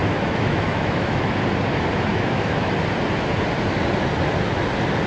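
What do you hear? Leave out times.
Steady, even noise of large ocean waves breaking on a reef and washing in.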